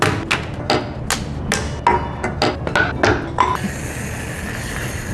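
A quick run of about a dozen sharp knocks as assorted objects are set down one after another on a hard countertop, followed by a steady hiss for the last two seconds.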